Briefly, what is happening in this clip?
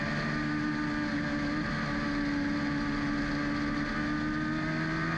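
Sport motorcycle engine heard on board at speed, with wind rushing over the microphone.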